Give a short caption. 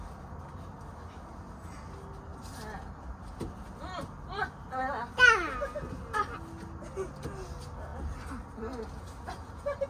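Young children's voices come and go.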